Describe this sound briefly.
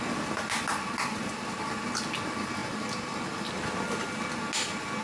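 Eggs tapped and cracked against the rim of a glass bowl.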